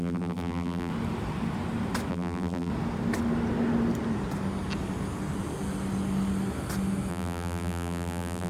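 Steady mechanical hum with a low tone that drops slightly in pitch about halfway through, over a low rumble, with a few faint clicks.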